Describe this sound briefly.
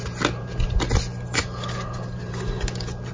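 Pokémon trading cards being handled in the hands: faint, scattered clicks and rustles of card stock sliding against card stock.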